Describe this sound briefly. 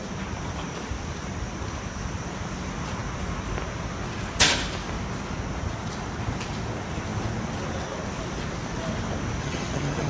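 Open-air railway platform ambience.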